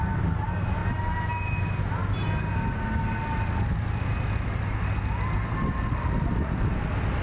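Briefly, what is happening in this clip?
Busy road traffic heard from a moving vehicle: a steady rush of engines, tyres and wind on the microphone.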